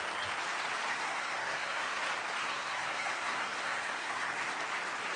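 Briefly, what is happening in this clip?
Large audience applauding steadily at length.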